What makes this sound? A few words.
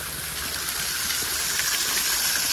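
water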